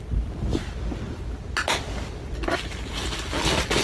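A single sharp plastic click about two seconds in from handling a highlighter compact, followed by faint rustling and small clicks as hands move through a cardboard box.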